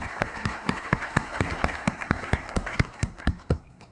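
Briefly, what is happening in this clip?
Audience applauding.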